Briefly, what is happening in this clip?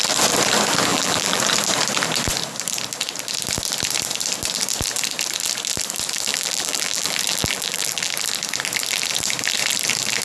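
Mustard seeds spluttering in hot coconut oil in an iron kadai: many sharp, separate pops and crackles.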